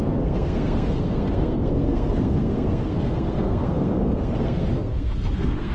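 Wind buffeting the microphone, steady throughout, over water rushing and splashing along the hull of a small wooden proa sailing through choppy water.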